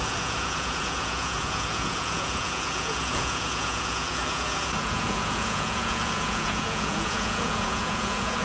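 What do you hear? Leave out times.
Engine of a hydraulic rescue-tool power unit running steadily.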